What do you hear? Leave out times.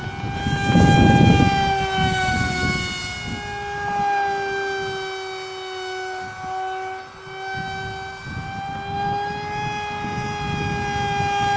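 RC delta flying wing's small electric motor and propeller whining in flight.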